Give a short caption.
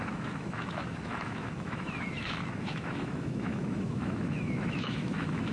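Soldiers' boots and kit shuffling and rustling as they stand in ranks.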